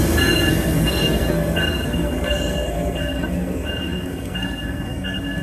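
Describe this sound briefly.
Amtrak passenger train rolling slowly past at close range, its coaches' wheels clicking over the rail joints.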